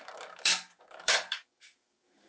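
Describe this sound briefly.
Small magnetic balls clicking and snapping together as rows are pressed onto a slab of balls, in sharp separate clicks that come thick and fast in places.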